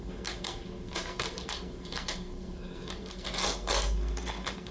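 Irregular plastic clicks and taps from fingers working the small plastic case of a precision screwdriver set, with a louder cluster of clicks about three and a half seconds in.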